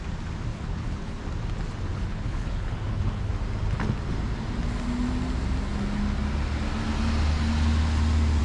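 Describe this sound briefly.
Steady rain with traffic on wet roads.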